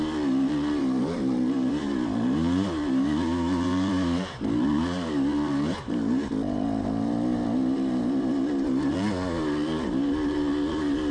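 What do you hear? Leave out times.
Husqvarna dirt bike engine under load on a hill climb, its pitch rising and falling as the rider works the throttle.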